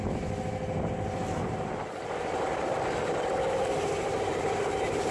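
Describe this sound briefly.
Fishing dhoni's engine running steadily with the boat under way, a constant hum over the rush of wind and water.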